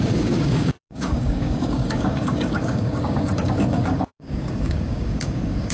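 Water poured from a plastic water bottle into a saucepan, a steady splashing fill that cuts out abruptly twice. A couple of sharp clicks near the end.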